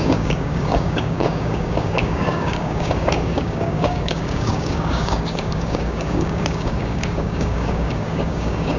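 Close-miked chewing of a mouthful of McDonald's chicken nugget and fries, with small wet mouth clicks and soft crunches scattered irregularly throughout.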